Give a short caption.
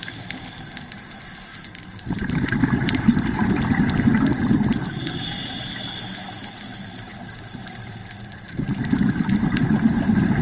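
Scuba diver breathing through a regulator underwater.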